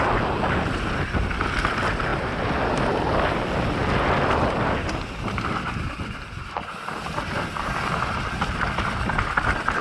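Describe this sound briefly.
Wind rushing over a GoPro microphone at speed, with the rumble and rattle of a mountain bike's tyres and frame over a rough, rooty dirt descent, and scattered sharp clacks from hits.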